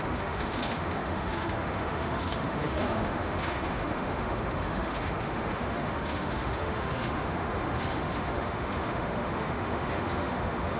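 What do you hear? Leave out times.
A steady rushing background noise.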